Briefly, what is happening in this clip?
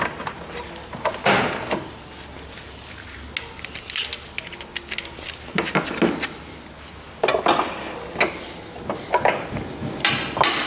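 Metal hand tools clicking and knocking: a socket ratchet and spanner working the air filter housing's through-bolt, which spins in its hole.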